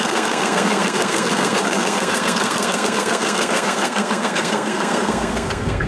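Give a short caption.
Metal lathe turning a steel tractor rear axle half shaft, the cutting tool taking a cut with a fast, even mechanical clatter as chips come off.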